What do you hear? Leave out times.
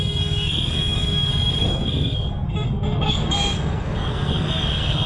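Dense street traffic heard from a moving motorbike: a steady low rumble of engine and wind with vehicle horns honking, several at once.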